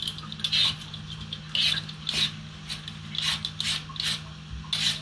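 Potato being peeled with a handheld Y-peeler: short, irregular scraping strokes, one or two a second, over a steady low hum.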